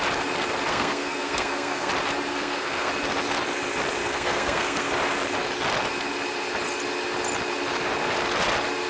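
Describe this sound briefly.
Steady mechanical hum of a ferry's machinery: a drone of several held low tones under a steady hiss, with a few faint clicks.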